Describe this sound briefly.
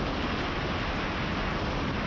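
Loud, steady wind rush on the handlebar camera's microphone as the electric-converted Yamaha YZ250 dirt bike runs at high speed. A faint whine slowly drops in pitch underneath it.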